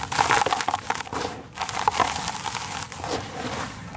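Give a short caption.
Dry sand-and-cement lumps crushed and crumbled by hand into loose powder: an irregular gritty crunching and crackling mixed with sifting sand, with louder crunches now and then.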